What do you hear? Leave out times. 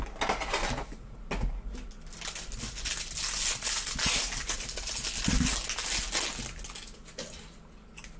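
A cardboard hanger box of Mosaic basketball trading cards being torn open, with its plastic-wrapped cards rustling and crinkling.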